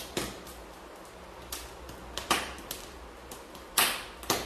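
Fresh corn husks being torn off the cob by hand: several separate sharp tearing rustles, the loudest about four seconds in.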